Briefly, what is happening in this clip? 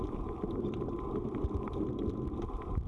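Muffled sound of seawater heard through a camera held under the surface: a steady low churning rush with gurgling.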